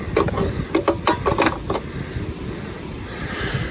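A few sharp clicks and knocks in the first two seconds as the pull-out disconnect of an outdoor 240-volt air-conditioner disconnect box is handled to cut power to the mini split, over a steady low background rumble.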